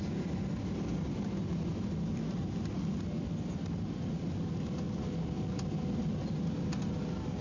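Steady low rumble of cabin noise inside a Boeing 777-300ER airliner on final approach: engines and airflow heard from a window seat over the wing.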